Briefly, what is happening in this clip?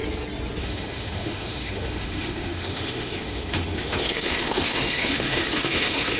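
Godrej top-loading washing machine filling with water.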